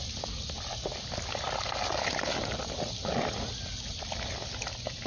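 Wet cloth being squeezed and kneaded by hand in a basin of foamy yellow-clay dye water: soft squelching and sloshing, with a couple of louder splashes about two and three seconds in.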